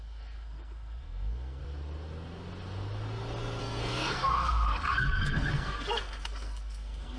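Car engine revving as the car speeds up, then tyres squealing in a skid for about a second and a half, with a few sharp knocks during the squeal.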